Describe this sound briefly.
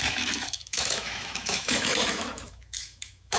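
Toy pieces being handled and set down on a wooden floor.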